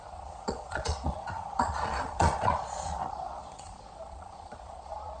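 Metal forks clicking against ceramic plates while eating: a few scattered light clicks, the loudest two close together about two seconds in, over a faint steady hum.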